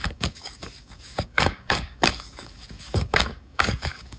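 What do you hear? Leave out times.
Tarot cards being handled: a run of irregular light clicks and taps as the deck is worked through and cards are drawn.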